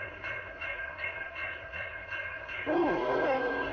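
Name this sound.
train horn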